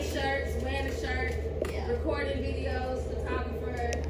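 A woman speaking, indistinct, in a large echoing room, over a steady low hum.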